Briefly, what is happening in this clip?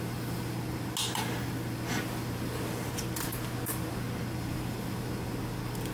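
Whole coffee beans poured from a scoop into a plastic dosing cup on a kitchen scale.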